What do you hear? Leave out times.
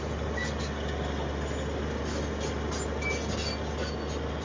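Komatsu D85A-18 crawler bulldozer's diesel engine running steadily, with many sharp metal clanks from its steel tracks as it moves.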